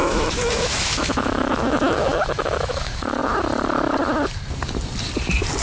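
Platypuses in their nesting chamber: two drawn-out, rough grunting calls of about a second each, one at the start and one about three seconds in, with scratching and rustling of nest material in between.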